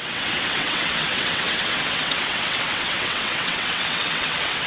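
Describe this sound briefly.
Steady rushing of a flowing stream with small birds chirping over it.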